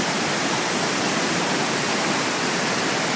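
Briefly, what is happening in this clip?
Roar of Iguazú Falls at the Devil's Throat: a dense, steady rush of huge volumes of water plunging into the chasm.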